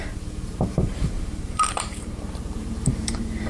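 Light clicks and taps of fountain pens and pen caps being handled and set down, with a sharper double click about one and a half seconds in.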